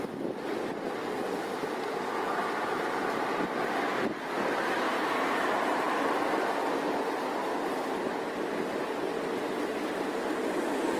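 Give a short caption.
A long freight train of hopper wagons rumbling along the track, with wheels clattering over the rails.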